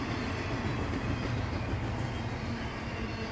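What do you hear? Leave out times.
Double-stack intermodal freight train cars rolling steadily past: a continuous rumble of steel wheels on rail, with a faint, wavering high squeal of wheels against the rail running through it.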